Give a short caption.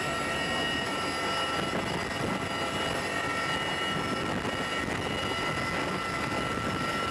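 Steady cabin noise of a CH-53E Super Stallion heavy-lift helicopter, heard from inside with the cargo hatch open, as it lifts a slung external load. Dense rotor and engine noise runs throughout, with several steady high-pitched whines above it.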